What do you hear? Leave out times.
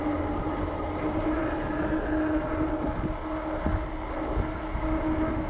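Wind buffeting the microphone while riding a fat-tire electric bike, over a steady hum from the bike's motor and fat tyres rolling on pavement.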